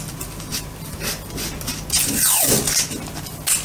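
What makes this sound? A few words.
masking tape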